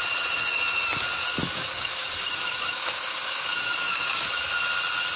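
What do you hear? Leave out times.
Small LEGO Power Functions electric motor running steadily, driving plastic gears with a high whine, with a few sharp clicks from the mechanism.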